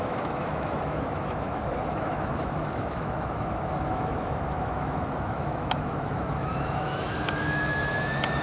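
Electric ducted fan of a HABU 32 RC jet (Tamjets TJ80SE fan on a Neu 1509 motor) spooling up: a whine that rises in pitch from about six and a half seconds in and then holds steady, over a steady rushing noise. A few sharp clicks sound near the end.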